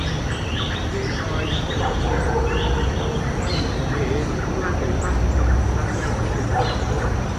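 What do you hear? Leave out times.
Outdoor forest sound.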